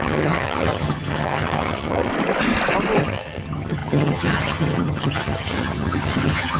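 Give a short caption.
Water splashing and sloshing around a red sea kayak as a swimmer drains it by lifting the bow and climbs back into the cockpit, with wind buffeting the microphone.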